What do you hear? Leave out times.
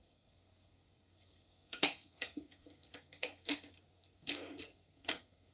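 Wooden Tombow NQ coloured pencils clicking and clattering against each other and the tabletop as one pencil is set down and another picked out of the pile.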